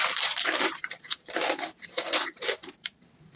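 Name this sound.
chip bag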